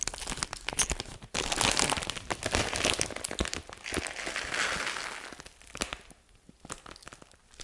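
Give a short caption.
A clear plastic bag of raw rice crinkling and rustling as it is handled and a hand digs into the grains, in a close, busy run of crackles with short quieter spells. Crunching of raw rice grains mixes in.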